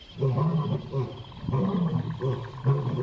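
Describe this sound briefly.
A steady outdoor wildlife chorus of high trilling calls.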